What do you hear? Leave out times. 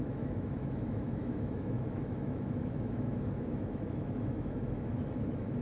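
Airbus A340-300 cabin noise on final approach: a steady rumble of the four CFM56 engines and rushing airflow, heard from inside the cabin.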